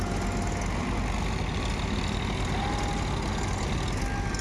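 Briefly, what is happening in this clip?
Mahindra tractor's diesel engine running steadily under load as the tractor works through deep mud.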